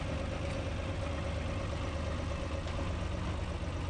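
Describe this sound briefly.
UTB 445 tractor's diesel engine running steadily under way, heard from inside its cab.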